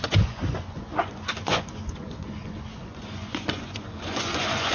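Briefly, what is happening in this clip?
Car sponges full of thick, creamy soap foam being squeezed by hand: wet squelching and crackling of the suds in several long squeezes.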